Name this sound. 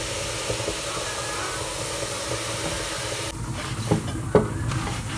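pouring and scrubbing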